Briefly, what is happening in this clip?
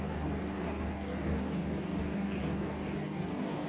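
Loud, steady machinery drone of an express train standing at the platform, from its electric locomotive and its power-and-generator car.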